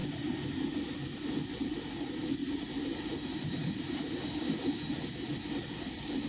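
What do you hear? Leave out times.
Steady cabin noise of a passenger airliner in flight: a constant low rush of engines and airflow, with a faint steady high whine above it.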